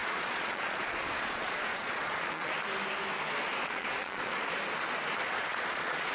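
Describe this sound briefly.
Audience applauding steadily and continuously, with a few voices mixed into the clapping.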